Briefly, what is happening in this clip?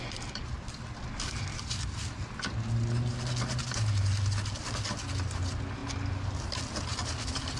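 Scattered clicks, taps and light rattles of a hand tool and parts being handled in a car's engine bay.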